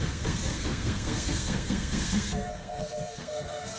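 Hotham Valley Railway steam locomotive running close by, a steady rumble and hiss; a bit over halfway in, its whistle sounds a chord in a few short broken blasts.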